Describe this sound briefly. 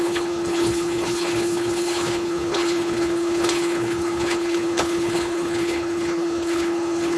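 Numatic Henry cylinder vacuum cleaner running steadily with a constant pitched hum as its floor tool is pushed over a rug. Frequent small clicks and rattles run through it as crushed crisp crumbs are drawn up the hose.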